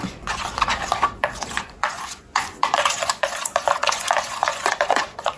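A small plastic spoon stirring a thick, wet paste of ground oats and clay in a plastic bowl: quick, irregular scrapes and soft clicks against the bowl.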